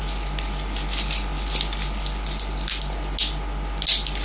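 Steel-and-wood link bracelet of a Holzkern wristwatch clinking and clicking as it is handled and put on the wrist. It starts with faint small ticks, then a few sharper clicks in the second half, the loudest near the end.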